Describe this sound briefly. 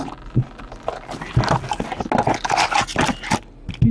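A hockey card hobby box (2008-09 Upper Deck SPx) being opened by hand and its foil-wrapped packs pulled out and stacked on a table.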